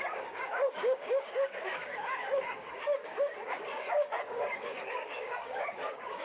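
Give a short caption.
A group of young puppies yipping and whining continuously, many short high calls overlapping.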